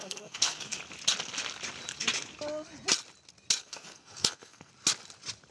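A coa blade chopping the sharp leaves off an agave plant by hand, a regular run of about nine crisp chops, one every two-thirds of a second.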